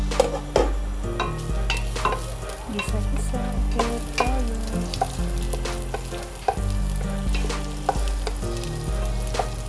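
Onion, garlic and ginger sizzling as they sauté in hot oil in a stainless steel pot, stirred with a spoon that clicks and scrapes against the pot now and then.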